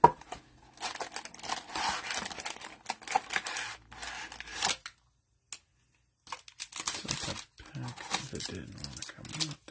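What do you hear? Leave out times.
Plastic shrink-wrap and the cardboard of a Panini Prizm football blaster box being torn open by hand, in irregular bursts of tearing and crinkling with short pauses.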